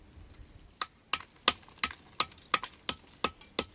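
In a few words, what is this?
tool strikes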